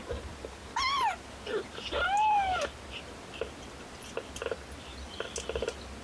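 Young kittens mewing: a short wavering cry that falls in pitch about a second in, then a louder, longer high cry that rises and falls a second later, with small soft clicks and rustles around them.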